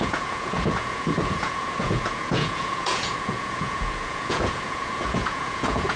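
Scattered light clicks and knocks of tools being handled at a metal lathe, over a steady high-pitched hum.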